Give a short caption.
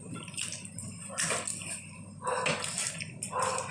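A hand squelching pieces of pork neck through a thin, herb-filled marinade in a stainless steel bowl: irregular wet slaps and squishes, with small knocks against the bowl.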